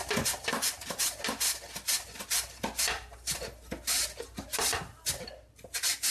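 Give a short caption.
A carrot pushed back and forth over the blade of a hand-held plastic julienne slicer, cutting it into thin strips that drop into a bowl.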